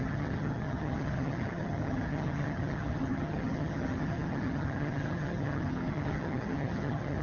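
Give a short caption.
Steady, loud interior rumble of a moving vehicle, mostly low in pitch, with no single knocks or tones standing out.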